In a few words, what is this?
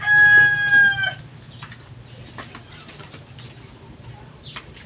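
rooster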